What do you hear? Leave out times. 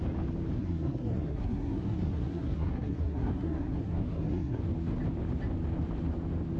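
Boat engine running at a steady pitch while under way, with wind buffeting the microphone.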